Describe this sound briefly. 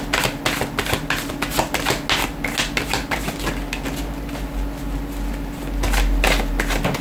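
A tarot deck being shuffled by hand: a long, continuous run of quick papery card clicks.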